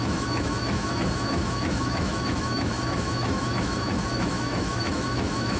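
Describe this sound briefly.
Treadmill running under a runner's steady stride: a constant motor whine and hum.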